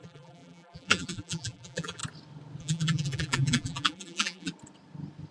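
Typing on a computer keyboard, faint. A run of key clicks starts about half a second in, comes fastest around the middle, and stops about a second before the end.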